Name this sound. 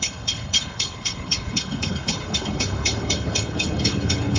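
crossing bell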